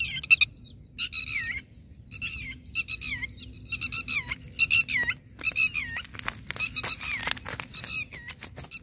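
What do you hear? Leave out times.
Red-wattled lapwings calling.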